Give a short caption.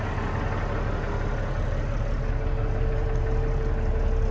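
Kenworth T800's emissions-deleted Cummins ISX diesel idling steadily, heard from inside the cab, with a steady droning tone over the low rumble.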